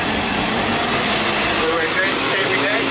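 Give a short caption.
Loud, steady city street noise: a dense rushing hiss with a low, engine-like hum under it.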